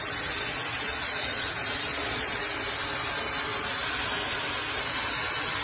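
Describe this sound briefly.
CNC plasma cutting table's torch cutting sheet metal: a steady high hiss from the plasma arc.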